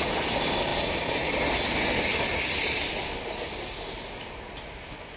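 Passenger train coaches rolling past on the rails, a steady rumble with a high wheel squeal coming and going, fading away over the last couple of seconds as the train moves off.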